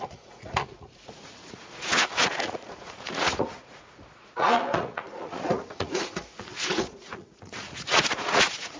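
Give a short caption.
Metal clinking and rattling of braided stainless supply hoses and valve fittings being handled under a sink cabinet.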